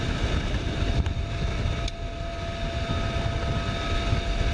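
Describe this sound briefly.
Helicopter cabin noise from the open gunner's door: turbine engine and rotor running steadily.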